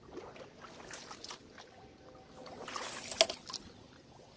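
Shallow paddy water sloshing and splashing, with scattered knocks from handling close to the microphone. A louder splashing stretch comes about two and a half seconds in and ends in one sharp knock.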